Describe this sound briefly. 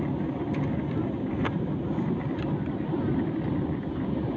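Steady cabin noise of an Airbus A320-family jet airliner in flight, heard from a window seat: a constant low rush of engines and airflow that does not change.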